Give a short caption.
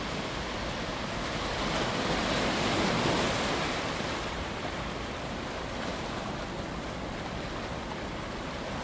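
Ocean waves washing on a shore.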